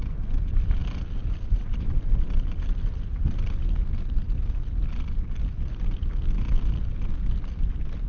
Sasino, beach entrance - wilted leaf
sitting on a beach with my ear very close to a small, wilted leaf jiggling in the wind. (sony d50 + luhd pm-01bins)
Poland, 27 May 2016, ~15:00